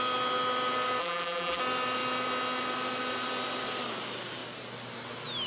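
Corded electric hand power planer running at full speed, planing a back bevel along the edge of a wooden window stool: a steady whine over the hiss of the cut. Near the end the planer is switched off and its cutter head spins down with a steeply falling whine.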